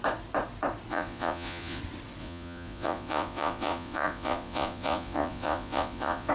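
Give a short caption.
Tok sen massage.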